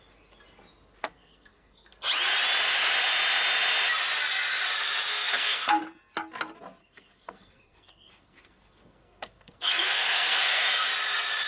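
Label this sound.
power tool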